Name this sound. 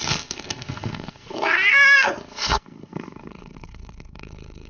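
cat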